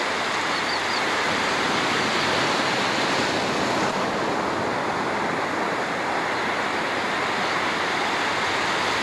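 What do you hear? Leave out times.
Ocean surf breaking on a beach.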